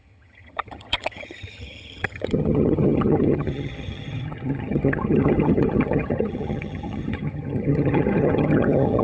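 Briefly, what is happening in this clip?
Scuba regulator breathing heard underwater.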